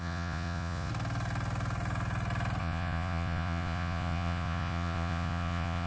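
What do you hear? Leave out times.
Small farm tractor engine running steadily under work, as when harrowing a field.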